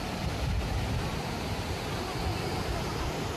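Steady rush of a creek spilling over low rock ledges below a waterfall.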